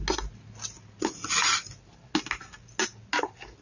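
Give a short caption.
Thin wood-effect boards of a flat-pack miniature cabinet being handled and slotted together: a scattered series of light clicks and knocks of board against board.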